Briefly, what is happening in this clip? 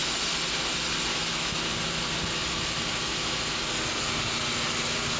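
Engine-driven spray rig running steadily, a loud even hiss over a low hum.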